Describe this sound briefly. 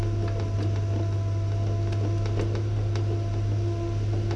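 Garbage truck's engine running at a steady pitch with a low hum while the truck drives along, with light rattling clicks.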